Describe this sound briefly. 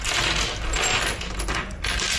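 Miniature ceramic dishes clinking and clattering against one another as a hand sorts through a pile of them.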